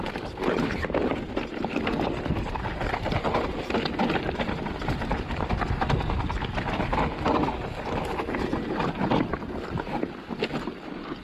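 Electric mountain bike rolling over a rough, rocky trail: tyres crunching on stones with irregular knocks and rattles from the bike, and wind on the microphone.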